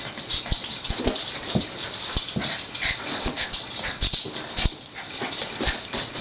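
Two small dogs play-wrestling: scuffling with many sharp irregular clicks and knocks, mixed with short dog vocal sounds.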